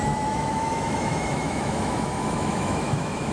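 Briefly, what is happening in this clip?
Electric racing superbike pulling away from a standstill: its electric motor whine rises steeply in pitch and levels off into a steady high whine at speed, over a rush of wind and road noise.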